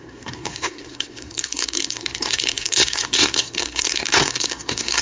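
Foil wrapper of a 1995 Upper Deck SP baseball card pack being torn open and crinkled by hand: an irregular crackling rustle that starts about a second in, loudest around two and a half and four seconds in.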